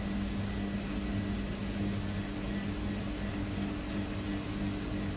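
Whirlpool top-loading washing machine on its spin cycle: a steady motor hum with a low rumble underneath.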